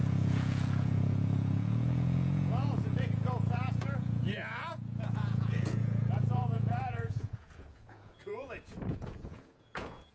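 Nissan 200SX engine revved hard and held at high rpm through a large hood-mounted exhaust pipe, loud and steady. It dips briefly about four and a half seconds in, comes back, then cuts off sharply near the end as the throttle is released.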